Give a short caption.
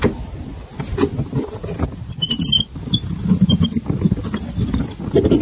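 A scratch-hardness tester's tip is dragged across a spray-painted metal test panel in a series of short scrapes and clicks.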